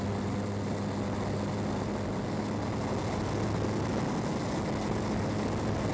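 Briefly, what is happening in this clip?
Radio-controlled model airplane in flight, heard from a camera on board: its motor and propeller drone steadily over a constant rushing noise.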